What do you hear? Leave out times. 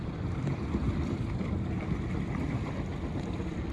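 Jet ski engines idling with a steady low rumble, mixed with wind buffeting the microphone on open water.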